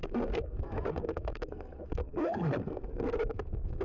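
Sound picked up underwater during a dive: a loud, dense rumble of water noise with many sharp clicks and gurgling. Twice, muffled tones sweep up and then back down.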